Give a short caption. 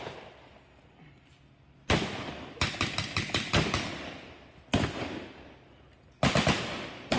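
Blank gunfire in a WWII battle re-enactment: single shots and short rapid bursts of automatic fire, each report trailing off in an echo.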